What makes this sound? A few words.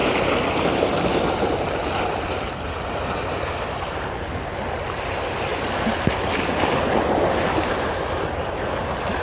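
ocean waves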